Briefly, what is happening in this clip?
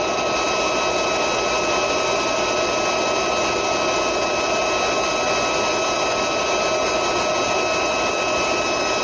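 A 1000 W magnetic induction heater running steadily as its coil heats a rusty nut: an even fan-like hiss with a steady high whine.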